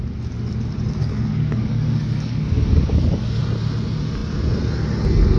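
Steady engine and road noise heard inside a moving SUV's cabin, a low hum that grows heavier about four and a half seconds in.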